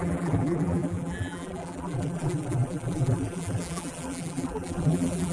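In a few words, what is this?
thunder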